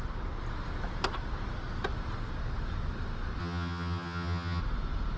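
Steady low outdoor rumble with two sharp clicks a little under a second apart.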